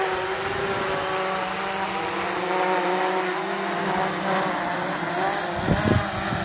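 Yuneec Typhoon H hexacopter's six electric motors and propellers humming steadily, the pitch wavering slightly, as the drone is throttled down from the air toward a manual landing. A couple of brief low thumps come near the end.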